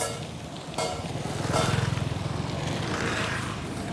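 A small motorbike engine running and passing close by, louder around two seconds in, over a steady hiss of wind and tyres on a dirt road. Three short clinks come in the first two seconds.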